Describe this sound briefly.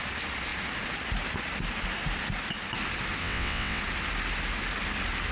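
Stone pestle pounding red chilies and garlic in a granite mortar.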